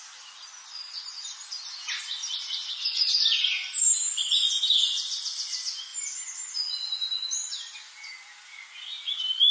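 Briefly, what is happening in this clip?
Songbirds singing in a background nature recording.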